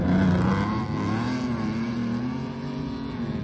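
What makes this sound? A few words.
car engine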